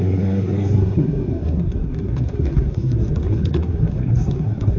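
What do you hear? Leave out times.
Steady low engine drone and road noise heard from inside a moving vehicle.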